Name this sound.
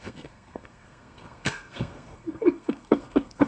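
dog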